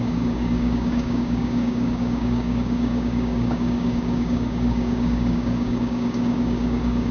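Steady low background hum with one constant tone, even throughout.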